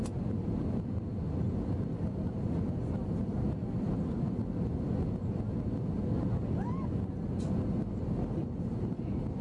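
Steady cabin roar of an Airbus A320neo in flight, engine and airflow noise heard from inside the cabin over the wing, with a faint steady hum running under it.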